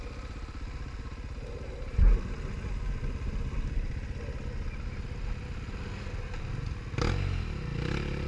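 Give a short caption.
Enduro dirt bike engines running and revving unevenly.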